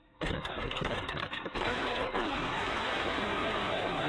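Car collision picked up by a dashcam microphone: a sudden, very loud crash about half a second in, with sharp cracks, then a harsh, distorted noise that stays loud while the camera is knocked from its mount.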